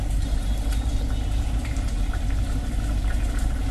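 Thick jaggery-sweetened poha and coconut-milk payasam bubbling and crackling softly in a steel pan on low heat, over a steady low hum.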